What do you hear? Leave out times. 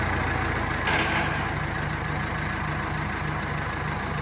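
Tractor engine running steadily while the front-end loader lifts a hanging deer carcass.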